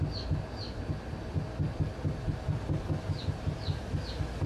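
A steady low throbbing pulse, about four beats a second, with a bird singing runs of short, falling high chirps: one run at the start and another from about three seconds in.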